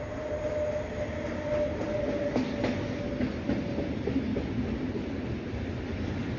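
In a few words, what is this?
freight train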